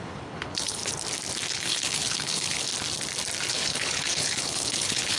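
Stream of water falling from a small wall pipe and spattering onto wet pavement and into a plant pot, a dense run of drips and splashes. A sharp splash about half a second in, the loudest moment, starts the spattering.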